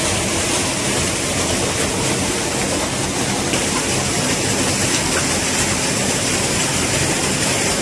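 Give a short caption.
Steady rushing of flowing water, an even hiss with no breaks.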